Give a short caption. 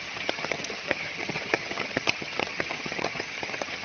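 Steady rain falling, with many individual drops striking close by as irregular sharp ticks over the even hiss.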